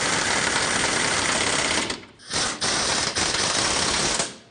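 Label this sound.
pneumatic wrench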